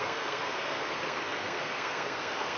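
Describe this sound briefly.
Rushing water from a waterfall or fast mountain stream: a steady, even rush with no break.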